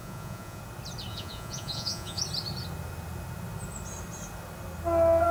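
Songbirds chirping, then near the end a distant train horn sounds a long steady note, the train warning of its approach to the level crossing. A low steady rumble runs underneath.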